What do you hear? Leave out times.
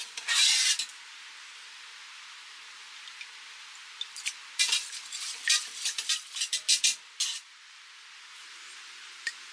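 Rice being washed by hand in a stainless steel pot.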